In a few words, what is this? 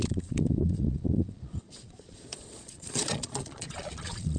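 water lapping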